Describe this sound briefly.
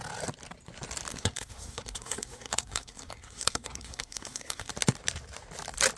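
A cardboard shipping box being opened by hand: packing tape slit and torn and the flaps pulled back.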